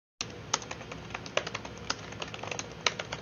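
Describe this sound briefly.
Typing on a computer keyboard: a faint run of irregular key clicks as a phrase is typed.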